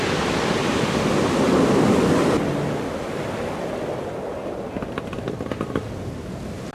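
Ocean surf breaking and washing through the shallows. After a cut it is quieter water on a pebble beach, with a few light clicks about five to six seconds in.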